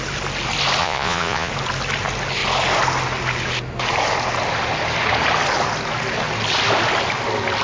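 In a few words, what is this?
water waves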